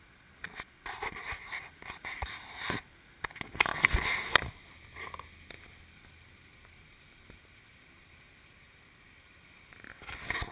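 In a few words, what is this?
wind noise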